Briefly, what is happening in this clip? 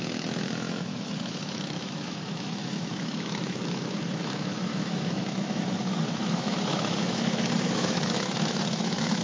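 A pack of dirt-track racing karts with stock Briggs & Stratton Animal single-cylinder four-stroke engines running around the track, a steady engine drone.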